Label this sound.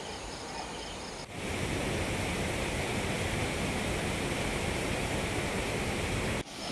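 ambient noise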